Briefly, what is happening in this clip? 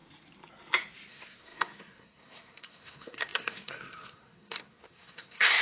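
Handheld power tool spinning down the center bolt of a new exhaust VVT phaser on a camshaft.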